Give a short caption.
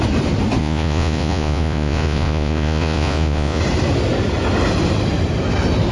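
Norfolk Southern double-stack intermodal freight train's container well cars rolling past close by.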